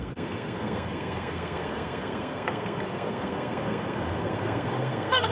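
Steady rushing background noise, with a short pitched sound about five seconds in.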